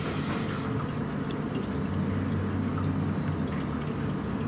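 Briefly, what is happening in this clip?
Aquarium aeration: air from an air stone bubbling steadily up through a fish tank, over a low steady hum.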